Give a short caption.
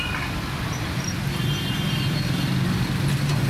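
Steady low rumble of road traffic and engines.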